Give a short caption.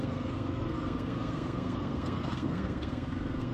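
Off-road motorcycle engine running hard under constantly changing throttle, its pitch rising and falling as the rider works through a woods race trail, briefly easing off now and then.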